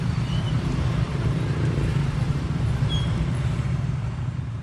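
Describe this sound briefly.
Road traffic at a level crossing: many motorcycle engines running together in a steady low rumble.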